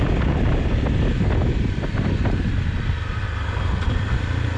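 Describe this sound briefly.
Honda XRE 300's single-cylinder engine running on the move. Its note rises and falls with throttle and gear changes, over a steady low rumble of wind on the microphone.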